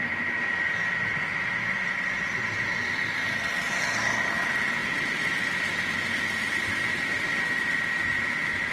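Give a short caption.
Model Class 57 diesel locomotive running along the layout track with its coaches: a steady engine-like running sound with a constant high whine, and a brief passing swell a few times.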